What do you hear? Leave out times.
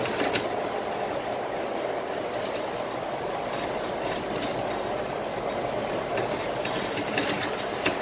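Cabin noise of a Scania K320IA bus underway, heard from the driver's seat.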